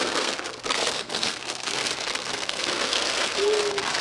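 Packaging crinkling continuously as it is handled and opened, a dense crackle of many small sharp crinkles.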